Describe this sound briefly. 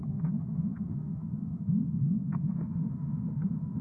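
Aquarium water ambience: a steady low rumble with scattered faint clicks.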